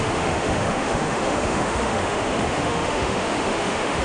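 Steady rush of Gulf surf breaking and washing up the beach.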